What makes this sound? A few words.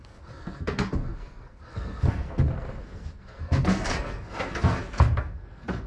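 lawn mower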